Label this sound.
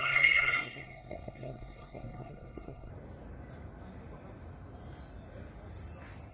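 cricket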